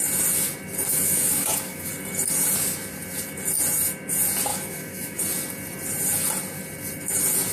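Hands rubbing and squeezing a crumbly mix of roasted gram flour and powdered sugar in a stainless steel bowl: a soft, scratchy rustle in repeated strokes, about one a second, with fingers brushing the steel.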